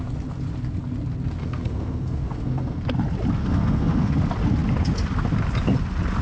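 Utility trailer being towed over a gravel drive: tyres crunching on the gravel and the trailer and its load rattling, over the low hum of the towing vehicle's engine. The crunching and rattling grow louder and rougher about two and a half seconds in.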